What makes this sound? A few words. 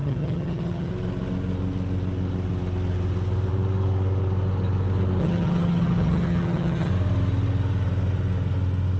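lawn mower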